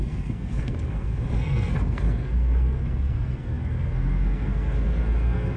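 Steady low rumble of a road vehicle's engine and tyres, heard from inside the vehicle as it drives along.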